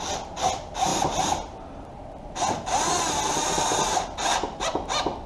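Cordless drill-driver with a T30 Torx bit driving the washer fluid reservoir screws: a few short trigger bursts, then a longer run of about a second and a half in the middle with the motor pitch wavering, then more short bursts near the end.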